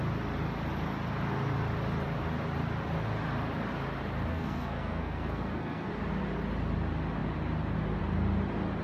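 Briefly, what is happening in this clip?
Air ambulance helicopter coming in to land on a rooftop helipad: a steady drone of rotor and engines with a low hum, heard through window glass.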